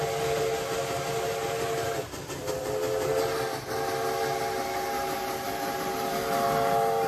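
Steam whistle of ex-Canadian Pacific 3716, a 1912 Montreal Locomotive Works 2-8-0 steam locomotive, blowing for a grade crossing: several notes sounding together in a long blast that breaks off about two seconds in, a short blast, then another long blast, the end of the crossing signal. The locomotive's low rumble runs underneath.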